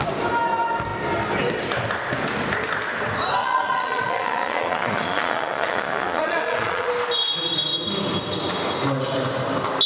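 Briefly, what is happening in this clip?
Live basketball game in a gym: the ball bouncing on the court, with players and spectators calling out.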